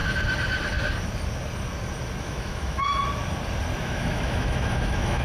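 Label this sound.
siren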